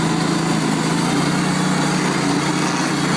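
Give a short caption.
Vermeer SC252 stump grinder running steadily at working speed, its carbide-toothed cutter wheel grinding through soil and roots.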